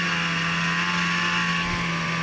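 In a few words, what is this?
snowmobile engine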